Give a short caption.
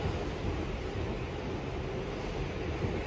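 New York City subway train running, heard from inside the car: a steady din of wheels on rails and car noise.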